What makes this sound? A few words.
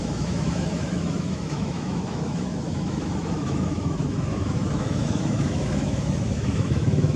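traffic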